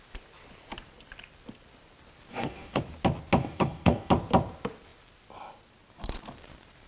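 Hand tools working a car battery's negative terminal clamp onto its post: a few light clicks, then a quick run of about ten knocks over about two seconds, and one sharp click about six seconds in.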